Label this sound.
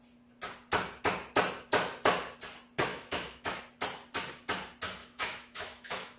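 hammer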